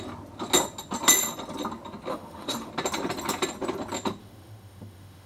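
Steel pliers clicking, scraping and prying at hardened PLA plastic crusted on a 3D printer's hot end, working it loose. A quick, irregular run of clicks and scrapes that stops about four seconds in.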